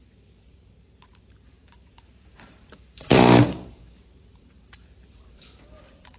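A handheld power tool gives one short rattling burst, under half a second long, about three seconds in, as it drives a covered button into the deep tufting of a velvet Chester armchair. Faint clicks and handling noises come before and after.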